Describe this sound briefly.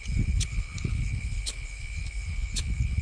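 Crickets and other night insects calling: a steady high ringing.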